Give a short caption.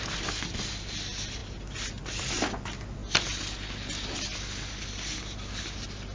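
Sheets of paper being handled and turned over.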